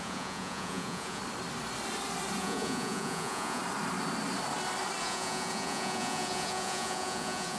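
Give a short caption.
Parrot Bebop Drone quadcopter's propellers whirring steadily in flight.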